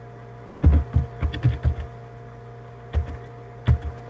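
Irregular clicks and low thumps of a computer mouse and keyboard being worked on a desk near the microphone, over a steady electrical hum.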